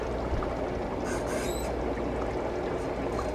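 A pan of gravy simmering at a gentle boil, a steady bubbling hiss, with a few faint clinks about halfway through.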